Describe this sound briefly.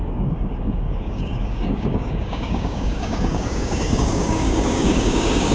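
A train passing along the track.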